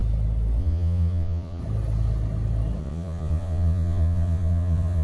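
A steady low rumble that dips briefly about one and a half seconds in and again about three seconds in.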